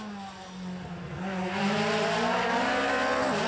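A Peugeot 208 rally car's four-cylinder engine running at high revs as the car approaches, growing much louder from about one and a half seconds in, with a short dip in revs near the end.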